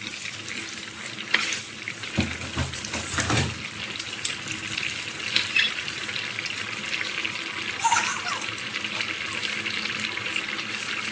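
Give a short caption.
Pot of korko soup boiling, a steady bubbling hiss.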